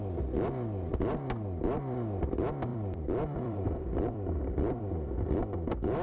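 Superbike engine revved in quick, repeated throttle blips, about two a second, each rev falling back at once. Sharp exhaust pops and backfire cracks come between the revs.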